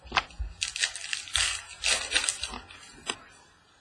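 Trading cards and their packaging being handled on a wooden table: a sharp tap, about two seconds of crinkling and rustling, then another tap.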